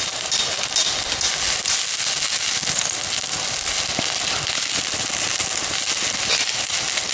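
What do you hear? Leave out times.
Meat sizzling on a wire grill over a burning yeontan coal briquette, a steady hiss with fat crackling and popping throughout.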